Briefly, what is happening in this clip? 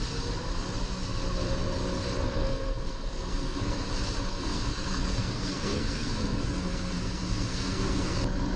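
Solar Super Jet 430 inflatable jet boat's engine running hard under way, its pitch rising and falling a little with the throttle, with river water rushing past the hull.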